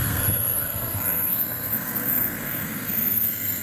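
Small K45 turbine in an Avanti model jet, running with a high whine over a rushing exhaust noise as the jet taxis. The whine rises in pitch about a second in, holds, then sags slightly near the end.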